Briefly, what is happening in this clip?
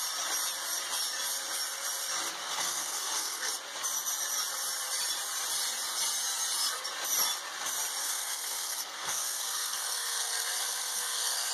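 Handheld angle grinder grinding the edge of a steel cylinder, the shell of a gas forge, with a steady hiss and a few brief dips as the disc comes off the metal.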